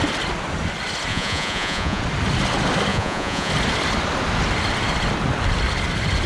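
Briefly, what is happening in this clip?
Wind rumbling on the microphone over small sea waves lapping, an even noise with no distinct events.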